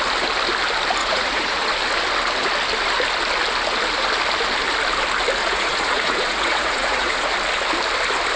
種瓜坑溪, 成功里, Nantou County - Upstream
In a small stream, Upstream
28 April 2016, 10:39